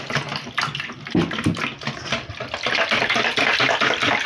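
A silicone-coated whisk beating eggs and water in a stainless steel bowl, making rapid wet sloshing strokes. The strokes ease off about a second in, with one knock against the bowl, then pick up fast and steady again.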